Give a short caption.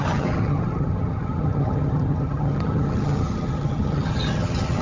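Steady road and engine rumble heard inside a moving car.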